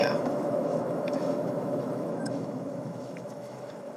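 Road and tyre noise inside a 2024 Toyota RAV4's cabin: a low, steady rumble that fades away over a few seconds as the car slows to a stop.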